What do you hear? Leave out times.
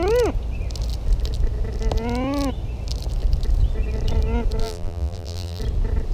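Whites MX Sport metal detector's audio chattering.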